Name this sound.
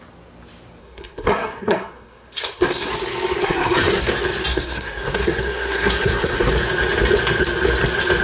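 stand mixer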